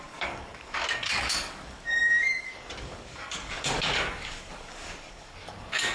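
Metal clattering and knocking as pig feed is scooped from a metal bucket and tipped into the sows' feeders, with rattles of the steel crate fittings. A short high squeak comes about one and a half seconds in, and the clatter grows busier near the end.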